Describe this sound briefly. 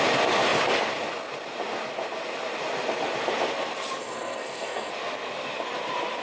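Taiwan Railways train passing close by.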